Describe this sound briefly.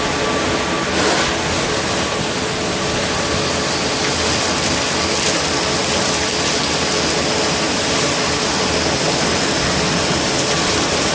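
Steady hiss of water spraying from a train washing plant's jets as a commuter train passes through.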